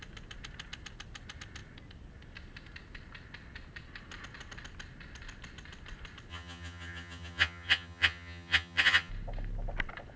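Paintball markers firing: a fast, even string of fainter shots at about ten a second, then about six loud, sharp shots close by within a second and a half, followed by a brief low rumble.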